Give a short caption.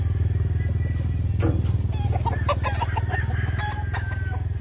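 Gamefowl roosters crowing.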